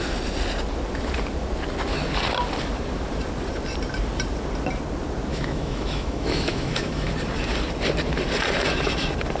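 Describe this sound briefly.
Metal camping cookware being handled: a pot, its lid and a kettle knock and clink against each other, with scattered sharp clanks.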